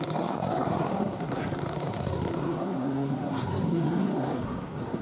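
A motor vehicle's engine running and passing by, swelling up shortly after the start and fading out near the end.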